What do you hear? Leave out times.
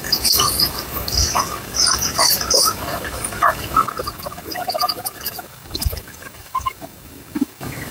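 Coolant pouring from a plastic jug into a tractor's cooling-system filler: faint, scattered glugs and trickles, mostly near silence.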